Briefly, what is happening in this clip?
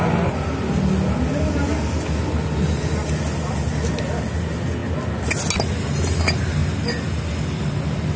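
Small metal parts and hand tools clinking: scattered light metallic clicks and jingles as nuts, washers and a wrench are handled around an AC compressor clutch, over a steady low rumble of traffic.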